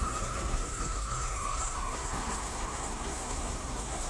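A distant emergency-vehicle siren: one faint long tone that holds, then slowly falls in pitch from about a second in, over a steady background hiss.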